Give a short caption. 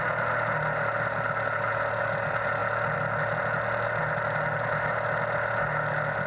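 2001 Yamaha YZF-R1's inline-four engine running hard at high revs, heard onboard over wind rush. Its pitch sags slowly and climbs again through a long corner.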